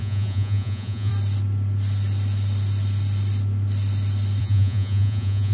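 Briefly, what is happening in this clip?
Airbrush spraying paint onto small plastic model parts with a steady hiss that cuts off briefly several times as the trigger is released, over a steady low motor hum.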